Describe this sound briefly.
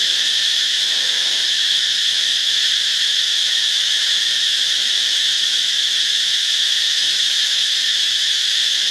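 Steady, unbroken chorus of insects: a constant high-pitched buzzing hiss that keeps the same level throughout.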